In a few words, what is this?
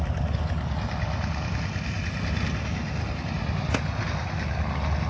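hoe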